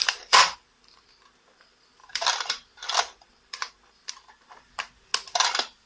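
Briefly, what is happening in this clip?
Clicking and rattling of a clear acrylic capsule-filling plate and its loaded capsules being worked by hand.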